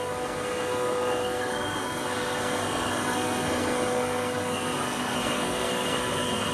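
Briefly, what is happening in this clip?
Spiral freezer refrigeration plant machinery running: a steady drone with several steady whining tones over a rushing noise.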